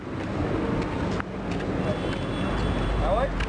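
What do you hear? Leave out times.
Road traffic noise with several short car horn toots over a steady low rumble, with voices in the background; the sound breaks off abruptly a few times.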